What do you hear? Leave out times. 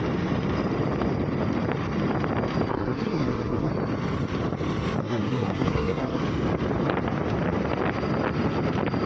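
Steady rush of wind buffeting the microphone together with the running of a motor scooter being ridden along a road.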